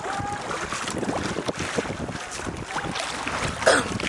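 Wooden paddle strokes splashing and churning river water beside a small round bamboo boat, with wind on the microphone; the loudest splash comes near the end.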